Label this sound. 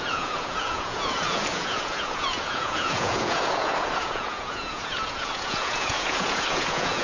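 waves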